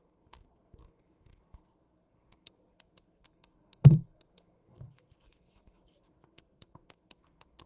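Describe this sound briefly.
Logitech G Pro X Superlight gaming mouse buttons clicking on their Omron 20M switches.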